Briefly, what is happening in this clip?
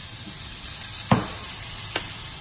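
Thick bone-in cowboy ribeye searing in olive oil in a cast iron pan, with a steady sizzle.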